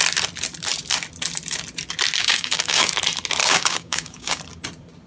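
Foil wrapper of a Yu-Gi-Oh booster pack crinkling and tearing as it is ripped open by hand, with dense crackling that dies down about four seconds in.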